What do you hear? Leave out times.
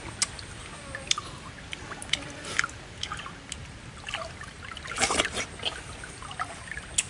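Wet sucking and slurping as cooked river snails are sucked out of their shells, with many short, irregular wet clicks and smacks of the lips.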